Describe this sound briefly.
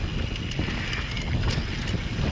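Wind buffeting the microphone and a steady rumble of mountain bike tyres rolling over a dry dirt singletrack.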